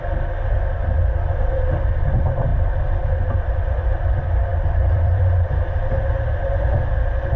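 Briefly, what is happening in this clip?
Suzuki Jimny JB74, with its 1.5-litre four-cylinder petrol engine, driving on a dirt off-road track: a steady low rumble of engine and tyres on rough ground, with scattered small knocks.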